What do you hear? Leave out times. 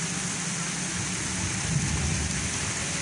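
Heavy rain pouring steadily onto a flooded street.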